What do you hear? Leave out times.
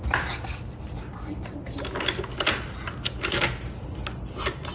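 Wooden pieces of a children's activity wall clicking and knocking irregularly as a child moves the corded pegs and slides a wooden marker along a grooved track.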